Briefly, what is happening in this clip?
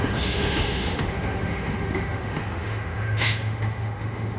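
Bombardier multilevel commuter coaches rolling past, with steel wheels clicking and giving a thin squeal on the rails.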